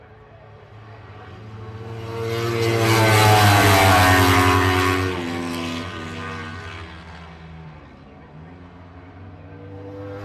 Unnamed Road, Derby, UK - British Motorcycle Grand Prix 2005 ... MotoGP warm up
British Motorcycle Grand Prix 2005 ... MotoGP warm up ... single point stereo mic to mini-disk ...
24 July 2005, 10:00